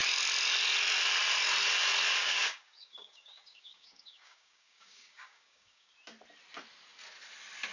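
Cordless jigsaw cutting through a wooden plank, running steadily for about three and a half seconds and then stopping abruptly. After it stops, only faint handling clicks and scratches remain.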